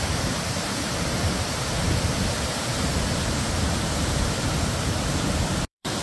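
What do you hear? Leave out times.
Nugget Falls, a large waterfall of glacial meltwater, rushing steadily and loudly down rocky tiers.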